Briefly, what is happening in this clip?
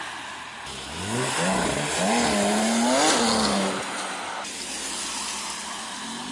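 Performance cars accelerating hard away from a meet one after another, among them a Porsche 911 GT3 RS and an Audi RS3. Each engine revs up in rising sweeps through the gears.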